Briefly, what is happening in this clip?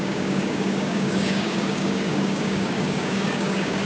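Abbey Etna 4-inch tube mill running in production: steady machinery noise from the forming roll stands and drives.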